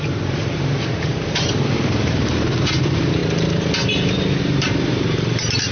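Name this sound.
vehicle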